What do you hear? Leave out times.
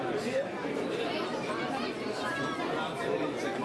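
Several people talking over one another in a steady, indistinct chatter of trackside spectators.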